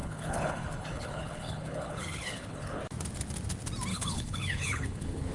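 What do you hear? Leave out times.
Low rumble of wind and handling on a handheld camera's microphone as it moves at running pace, with running footsteps on pavement and birds chirping now and then.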